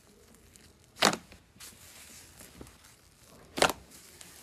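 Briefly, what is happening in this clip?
Hand-worked slime crackling and popping.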